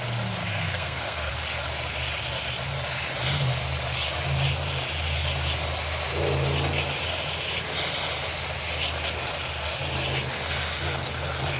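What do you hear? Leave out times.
Garden hose watering wand spraying water onto the soil around a newly planted shrub, a steady soft hiss, soaking the dry soil so it settles around the roots. A low engine hum rises and falls underneath.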